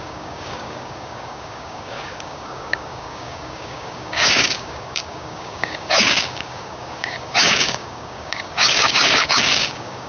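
The 90-degree spine of a stainless Morakniv Bushcraft knife struck down a ferrocerium fire-steel rod, a series of short scrapes starting about four seconds in and coming faster near the end, throwing sparks onto fine wood shavings to light a fire.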